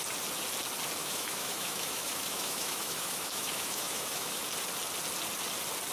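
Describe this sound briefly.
Steady rain falling.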